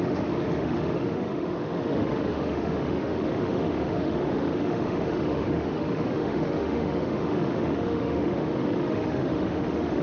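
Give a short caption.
Steady cabin noise of an Airbus A320-232 at cruise: the even rush of airflow and engines heard from inside the cabin, with a slow, regular throb low down.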